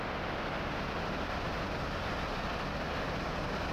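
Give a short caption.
Steady rushing noise of Vernal Fall's water crashing down into its spray.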